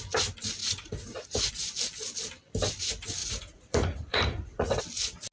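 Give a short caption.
Irregular knocks and clatters of kitchen work, some of them sharp.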